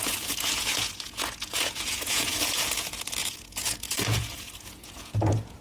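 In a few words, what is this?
bubble wrap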